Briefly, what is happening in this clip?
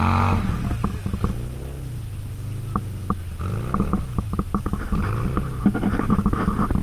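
Off-road vehicle engines, a side-by-side UTV and a quad, revving and easing off as they drive through sand, their pitch rising and falling again and again.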